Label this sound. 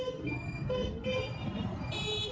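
vehicle horn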